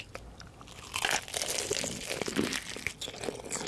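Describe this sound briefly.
Bites into crispy deep-fried chicken batter and chewing, the crust really crunchy, with dense crackling throughout.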